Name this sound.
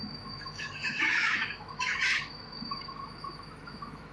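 metal clinking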